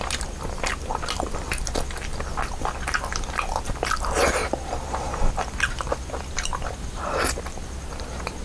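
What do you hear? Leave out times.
Close-up eating sounds of a person chewing rice, curry and meat pieces eaten by hand: irregular mouth clicks and smacks all the way through.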